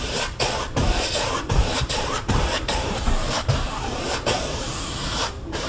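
A paintbrush scrubbing paint across a stretched canvas: a swishing hiss in repeated strokes, with short breaks between them.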